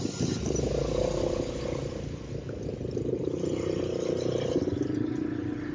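ATV engines running as quad bikes ford a shallow river, one revving up about a second in and easing off just before five seconds, with water splashing under the tyres.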